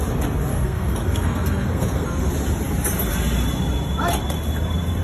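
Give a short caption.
Steady low street rumble of road traffic, with brief snatches of voices.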